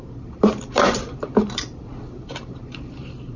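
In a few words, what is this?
plastic bottle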